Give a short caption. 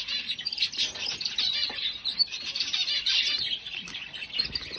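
Several domestic canaries singing and chirping together, a continuous high twittering and warbling that rises and falls in strength.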